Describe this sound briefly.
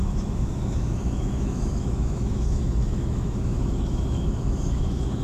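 A car driving, heard from inside the cabin: a steady low rumble of engine and tyre noise on the road.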